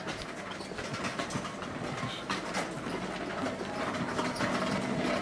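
Street noise while walking: scattered footstep clicks over a steady mechanical hum that grows louder and more tonal in the second half.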